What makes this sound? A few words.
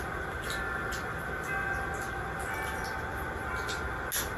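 dog chewing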